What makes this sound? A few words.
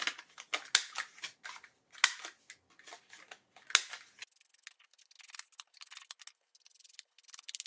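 paper punch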